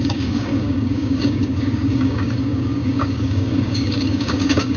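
A steady low hum with a few light clicks and knocks scattered through it.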